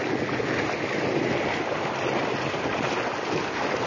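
A crowd of milkfish trapped in a hauled-in seine net thrashing and splashing in shallow water, a steady continuous churning splash.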